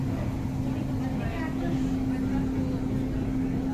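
Restaurant ambience: a steady low hum with faint voices talking in the background.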